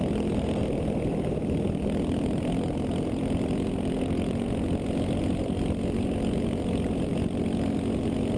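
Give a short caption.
Honda XR650L's air-cooled single-cylinder four-stroke engine running at a steady cruise, its pitch rising and falling a little with the throttle, mixed with wind and road rush.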